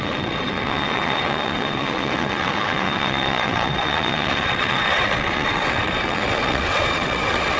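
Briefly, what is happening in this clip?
A McDonnell Douglas MD-11F's three jet engines running at taxi power.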